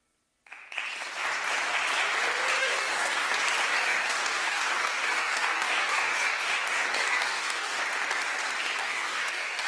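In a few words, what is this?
audience applause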